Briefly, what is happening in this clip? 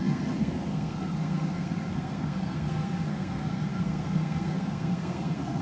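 Waste-oil foundry furnace running: its blower fan forcing air into the burner and the flame burning, a loud, steady, unbroken noise.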